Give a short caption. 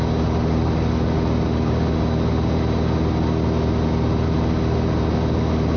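Cessna 182's piston engine and propeller at takeoff power during the climb-out: a steady, even drone heard from inside the cockpit.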